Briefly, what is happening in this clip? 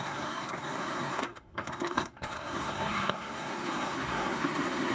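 Tin-plate clockwork toy circuit running: the wind-up motor whirring and the toy train and car rattling along their tracks on the lithographed tin tray, a steady buzz that starts just after the car is set down.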